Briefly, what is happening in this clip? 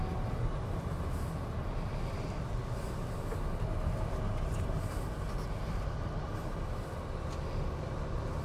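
MG Astor SUV driven hard on a race track, heard from inside the cabin: steady engine and road rumble.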